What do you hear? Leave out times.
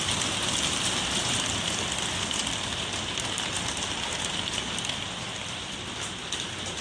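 Heavy rain drumming on a polycarbonate conservatory roof, heard from inside.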